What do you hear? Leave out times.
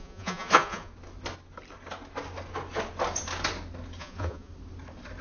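LED T8 tubes clicking and tapping against a sheet-metal light fixture as they are fitted and their end pins are seated in the tombstone lampholders.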